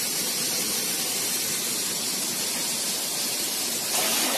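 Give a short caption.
Water jetting from an inflow pipe into trout-rearing tanks: a steady rushing splash.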